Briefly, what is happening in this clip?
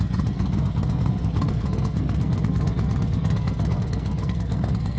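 Racing motorcycle engines running.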